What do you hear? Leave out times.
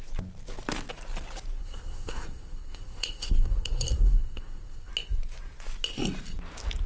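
A person chewing large mouthfuls of food noisily, with irregular crunching and wet mouth clicks, gulping it down fast.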